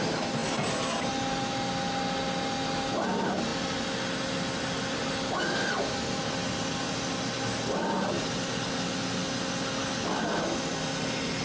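CNC vertical mill running an air-cut test of a bolt-circle spot-drilling program: a steady spindle and machine hum with a light tone, and five short rushing swells about two seconds apart as the axes move the spot drill from hole to hole without cutting.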